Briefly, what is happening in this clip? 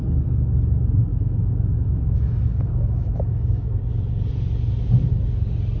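Laserwash G5 touchless car wash running, heard from inside the car's cabin: a steady low rumble.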